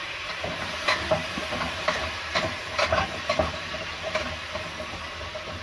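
Vegetables sizzling in a stainless-steel pot as they are stirred, the utensil knocking against the pot irregularly about a dozen times over a steady sizzle.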